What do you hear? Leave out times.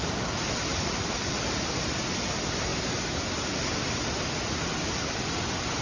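Chenab River floodwater rushing and churning through the Head Marala barrage: a steady, unbroken rush of turbulent white water.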